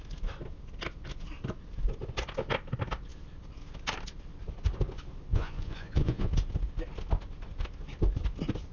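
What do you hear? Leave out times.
Scattered knocks and thumps, some sharp, as a plywood base cabinet is shimmed and pressed into level, with footsteps on a hardwood floor.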